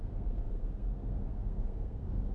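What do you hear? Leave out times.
Steady low rumble of tyre and road noise inside the cabin of an electric Tesla Model 3 moving at road speed, with no engine note.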